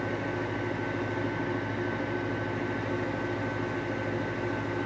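Wood lathe running steadily, a motor hum with a steady high whine, spinning a turned fir tool handle during wax finishing.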